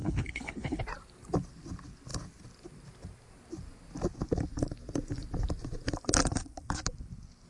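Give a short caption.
Wire crab trap knocking and scraping irregularly against a concrete seawall as it is hauled up out of the water, over a low rumble of handling on the camera housing.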